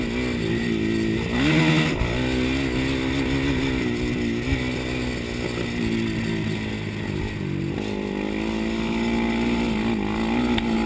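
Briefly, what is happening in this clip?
Suzuki LT-R450 sport quad's single-cylinder four-stroke engine under way on a dirt track, revving up and dropping back again and again as the throttle is worked.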